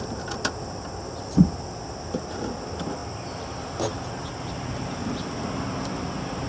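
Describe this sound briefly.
A steady, high-pitched insect chorus, with scattered light clicks and taps from hands fitting a wiring connector and handling the engine wiring harness.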